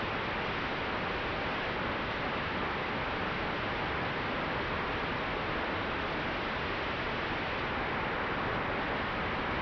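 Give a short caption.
Steady, loud rush of airflow and propeller noise from an RC model Maule airplane in flight, heard from a camera mounted on the plane, with a faint steady tone from its motor underneath.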